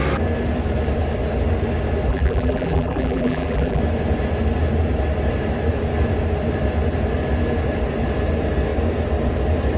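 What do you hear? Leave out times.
Heavy diesel farm machinery running steadily at potato harvest: tractors hauling trailers, heard largely from inside a cab.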